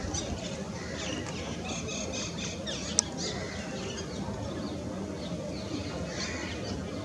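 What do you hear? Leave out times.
Many small birds chirping and calling in short, scattered high notes.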